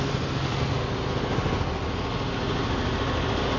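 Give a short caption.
Robinson R44 II helicopter in cruise heard from inside the cabin: the steady drone of its rotors and six-cylinder Lycoming piston engine, with a constant low hum under it.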